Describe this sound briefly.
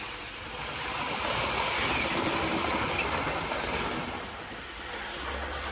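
Hornby APT 00 gauge model train running fast round the layout on a newly fitted replacement motor, with a steady running clatter of wheels on track.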